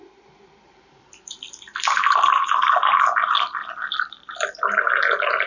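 Hot water poured in a thin stream into a ceramic mug, starting about one and a half seconds in and dipping briefly before running on.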